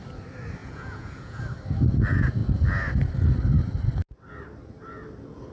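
Crows cawing, a series of short calls with the two loudest about two and three seconds in, over a low rumble. The sound cuts out abruptly just past four seconds, then fainter caws follow.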